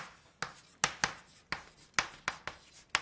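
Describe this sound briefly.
Chalk writing quickly on a blackboard.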